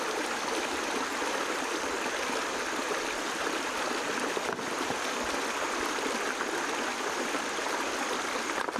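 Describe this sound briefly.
Shallow stream running over rocks, a steady, even sound of flowing water.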